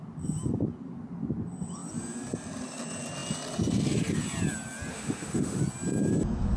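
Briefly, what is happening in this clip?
Gusty wind buffeting the microphone, with the propeller whine of a small electric RC model plane in flight.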